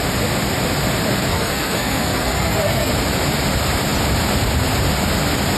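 Steady rushing of a tall waterfall pouring into a plunge pool, an even wash of white water with no break or change.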